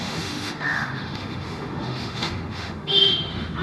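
A short, high-pitched call about three seconds in, over a faint steady outdoor background.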